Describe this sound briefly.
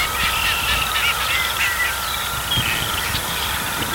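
Wild waterfowl honking at a distance, with Canada geese in the flock.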